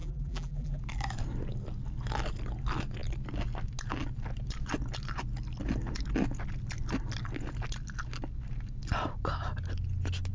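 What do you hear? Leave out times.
Close-miked eating: crisp biting and chewing of cucumber and fried striped bass, with dense, irregular crunches and wet mouth clicks. A steady low hum runs underneath.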